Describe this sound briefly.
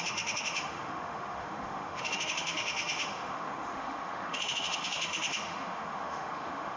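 Eurasian magpie chattering.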